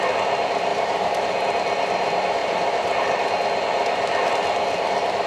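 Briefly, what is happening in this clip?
O-gauge model diesel locomotive pulling a train of loaded coal hoppers past on three-rail track: a steady whirring rumble of its motors and the cars' metal wheels on the rails.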